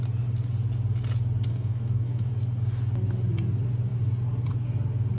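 A steady low hum, the loudest sound, with a few faint scrapes and clicks of a spatula spreading Nutella and whipped cream on a waffle.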